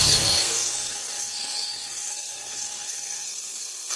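Power saw cutting through the Tacoma's steel frame cross member: a steady, hissy rasp that starts suddenly and eases off slightly, with a faint steady whine underneath.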